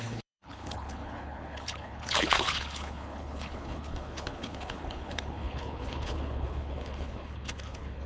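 Water sloshing and splashing as a freshly caught rainbow trout moves in a rubber-mesh landing net held in the water, with one louder splash about two seconds in, over a steady low rumble.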